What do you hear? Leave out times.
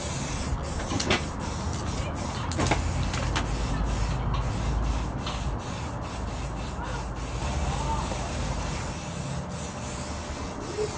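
Aerosol spray can hissing steadily as white top-coat paint is sprayed over a car bonnet, with a low rumble underneath and a few faint clicks.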